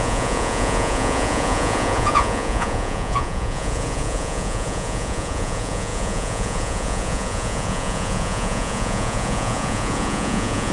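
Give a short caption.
ZIL-130 truck's V8 petrol engine running while the truck drives, heard from inside the cab.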